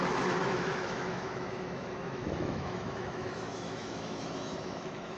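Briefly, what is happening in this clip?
A motor vehicle passing close by on the road.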